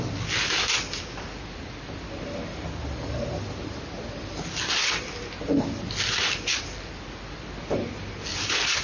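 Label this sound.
rustling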